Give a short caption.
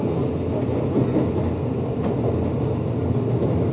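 Electric commuter train running, heard from inside the carriage: a steady rumble of wheels on rail, with a few faint clicks.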